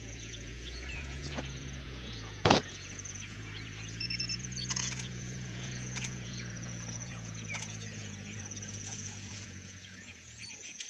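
Safari Land Rover's engine running low and steady. A sharp click comes a little under three seconds in, after which the hum sits slightly higher. Faint high chirping runs above it.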